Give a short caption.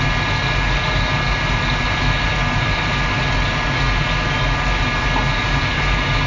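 Loud, steady roar of a restaurant wok station, with the gas wok burner and the extractor hood fan running together and a few steady whining tones over them.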